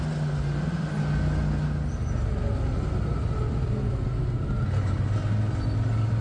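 CFMoto ATV engine running steadily while riding. Its pitch dips slightly about one and a half seconds in, then holds level.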